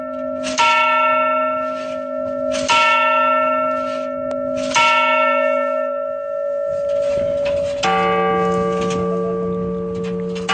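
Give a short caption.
Two cathedral clock bells struck by their clock hammers.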